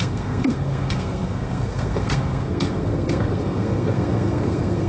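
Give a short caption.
A fishing boat's engine running with a steady low drone.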